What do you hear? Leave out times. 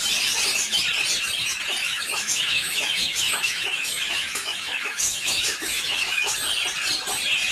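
Budgerigars chattering and warbling continuously: a dense, unbroken stream of fast chirps and squeaky notes.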